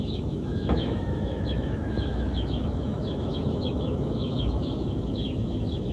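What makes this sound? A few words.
bird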